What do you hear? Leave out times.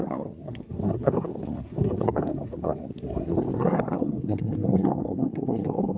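Wind buffeting the microphone.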